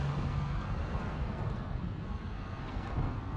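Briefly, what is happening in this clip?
Wind buffeting the microphone of a bicycle-mounted action camera while riding, over a steady low rumble of road and traffic noise.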